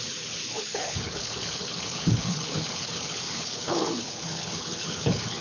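Bathtub tap running steadily, water pouring into a tub during a dog's bath, with a few brief separate sounds over the flow.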